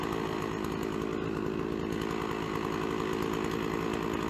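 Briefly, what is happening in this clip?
Stihl 660 two-stroke chainsaw on a PortaMill chainsaw mill, running steadily under load as it rips along a log.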